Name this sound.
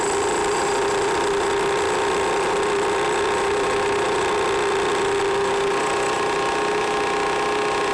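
jackhammer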